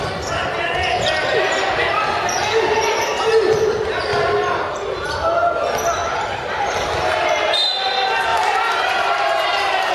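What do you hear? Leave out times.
Basketball game in a gymnasium: a ball dribbled on the hardwood floor under constant shouting and calls from players and spectators, echoing in the large hall.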